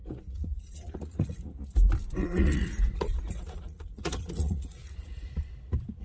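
Light metallic jingling and clinking as a dog climbs into the car's back seat, with a dull thump about two seconds in.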